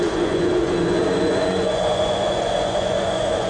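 Vertical head of a Union BFT 130/6 CNC horizontal boring mill travelling to its home position under its Fanuc servo drive: a steady machine hum with a high whine, its tones shifting to another pitch about one and a half seconds in.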